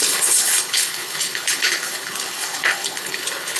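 Open wood fire crackling and sizzling while a freshly killed chicken is held in the flames to singe off its feathers. A few sharper snaps stand out, the loudest about two and a half seconds in.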